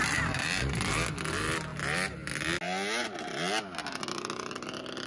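Motorcycle engine revving, its pitch rising and falling several times in quick swings.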